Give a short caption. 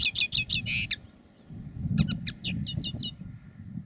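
Common linnet singing: quick twittering phrases of chirps and trills in three bursts with short pauses between, over a low rumble.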